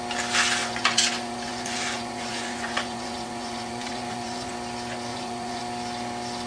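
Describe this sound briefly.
Steady electrical hum with a few brief rustles and small clicks.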